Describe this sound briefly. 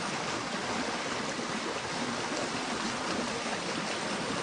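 Steady rush of a small stream pouring over rocks.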